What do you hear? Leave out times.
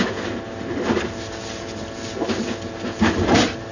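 Handling noise from gloved hands turning a Sony E 18-135mm zoom lens and mirrorless camera body: irregular light clicks and knocks of plastic and metal, with several sharper, louder clicks among them.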